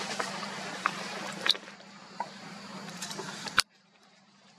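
Outdoor background noise over a steady low hum, with a few small clicks and taps. A sharp click comes near the end, and after it the background drops away almost to quiet.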